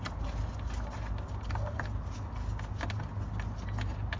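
Battery hold-down bolt and securing plate being unscrewed by a gloved hand: scattered light metallic clicks and ticks over a steady low rumble.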